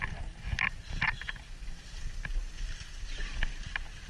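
Skis sliding over packed snow with a few sharp scraping clicks, the loudest about a second in, over a low rumble of wind on the microphone.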